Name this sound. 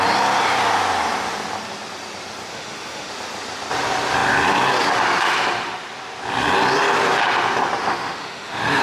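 car engine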